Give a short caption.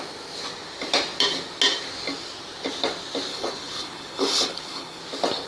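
Wooden spatula stirring and scraping grated coconut and jaggery in a black nonstick pan.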